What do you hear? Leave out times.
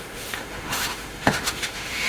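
Pages of a small hard-bound book of prints on watercolour paper being handled and turned by hand: irregular paper rustling and rubbing swishes, with a few sharp light clicks.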